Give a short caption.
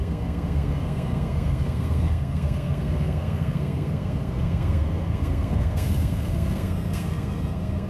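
Scania L94UB bus with a ZF automatic gearbox heard from inside the saloon while driving: the five-cylinder diesel drones low with a rising and falling transmission whine.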